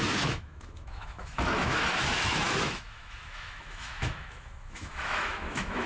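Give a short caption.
Plastic tote bins and cardboard boxes being slid across and set down on the floor of a cargo van.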